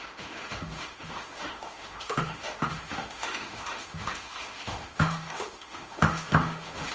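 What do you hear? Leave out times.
Several Labrador retrievers eating from stainless steel bowls, with irregular chewing and lapping and the bowls knocking and scraping on the tiled floor.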